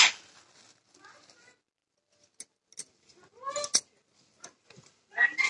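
A thin plastic bag being handled, giving a few separate faint crackles, with one short vocal sound about three and a half seconds in.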